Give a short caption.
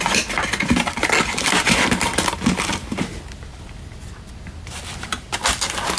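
Cellophane shrink wrap being torn off a trading-card box and crinkled in the hands.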